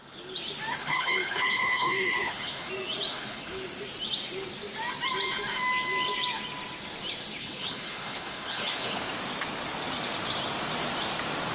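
A rooster crowing twice, each a long held call, over small birds chirping and a low call repeating about twice a second. A steady hiss grows louder over the last few seconds.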